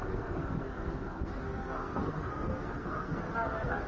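Open-deck ambience on a cruise ship: a steady low rumble with irregular gusty thumps, and faint voices in the background.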